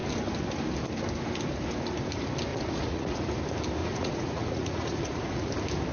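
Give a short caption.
Heavy rain falling on concrete pavement and asphalt: a steady hiss with many close, sharp drop impacts.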